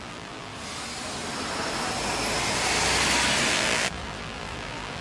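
Street traffic noise: the tyre and engine sound of a vehicle passing close swells over a few seconds, then cuts off abruptly about four seconds in.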